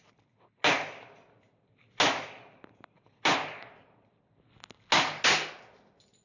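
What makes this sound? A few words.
pistol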